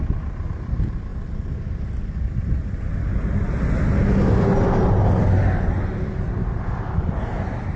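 Road traffic: vehicle engines running in a slow queue of cars and trucks, with wind on the microphone. A louder engine swells and fades about four to five seconds in, as a vehicle passes close by.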